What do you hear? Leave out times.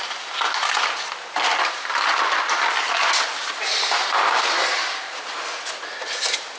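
Irregular light clicks, taps and rustles of hands handling a small cardboard box of spark plugs and rummaging in a car trunk.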